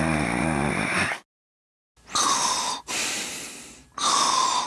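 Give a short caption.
A person snoring.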